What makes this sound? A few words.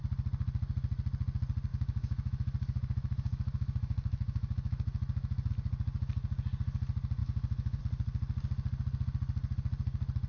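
engine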